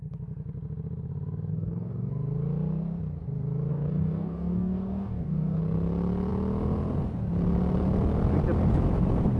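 2015 Yamaha MT-07's parallel-twin engine, through a Leo Vince aftermarket exhaust, accelerating hard: the note climbs and drops back three times, about two seconds apart, as it shifts up through the gears. Wind noise builds over it near the end as the speed climbs.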